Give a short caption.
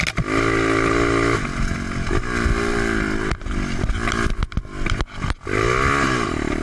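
125cc Stomp pit bike's single-cylinder four-stroke engine, breathing through a big Keihin race carb and big-bore exhaust, revving up and dropping back over and over as the bike is ridden hard. Sharp knocks and clatter come from the bike jolting over the track.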